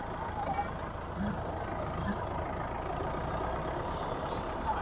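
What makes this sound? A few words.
jeep engine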